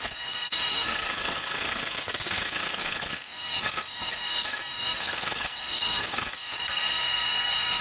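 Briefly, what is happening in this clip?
Powered forging machine running as its dies work a glowing steel axe blank.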